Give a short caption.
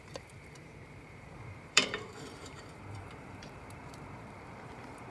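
Cast-iron pie iron knocking against a steel campfire grill grate.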